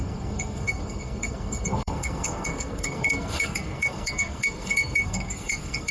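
Cattle chewing shredded banana stem and leaves at a trough: irregular crisp crunching clicks, several a second, louder from about two seconds in.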